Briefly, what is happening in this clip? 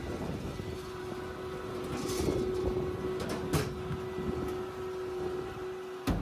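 Metal service-body compartment doors and latches clicking and clunking as they are handled, over a steady mechanical hum and wind on the microphone.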